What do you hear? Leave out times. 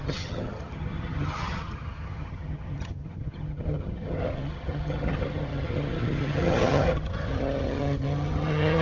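2015 Subaru WRX's turbocharged flat-four engine accelerating, heard from inside the cabin through a titanium Tomei Expreme Ti single-exit cat-back exhaust. The engine note climbs in pitch, drops back and climbs again several times as it pulls through the gears.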